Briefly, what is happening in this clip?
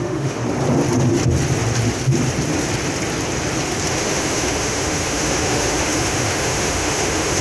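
Heavy rain falling steadily, with two peals of thunder.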